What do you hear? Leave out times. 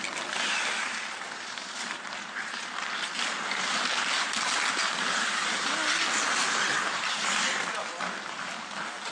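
Ice hockey skate blades scraping and carving on the ice during play, with sticks and puck clattering and players' voices calling out now and then.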